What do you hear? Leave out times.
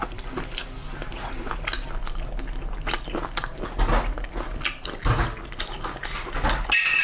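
Close-miked eating of stir-fried snails in their shells: chewing, lip smacks and many small wet mouth clicks.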